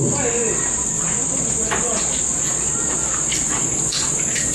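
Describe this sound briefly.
Crickets chirring in one steady, high-pitched drone, with scattered short clicks and knocks from eating.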